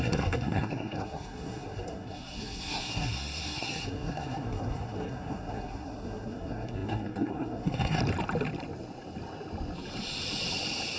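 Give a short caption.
Scuba diver breathing through a regulator underwater.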